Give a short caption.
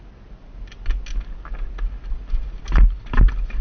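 Mountain bike riding down a rocky trail, its tyres and frame rattling over stones.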